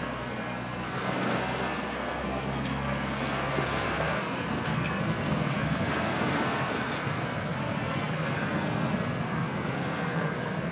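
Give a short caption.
Boeing 757 jet engines on final approach, a steady rushing noise growing gradually louder as the airliner nears.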